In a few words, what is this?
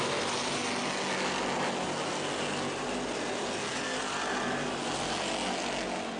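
race truck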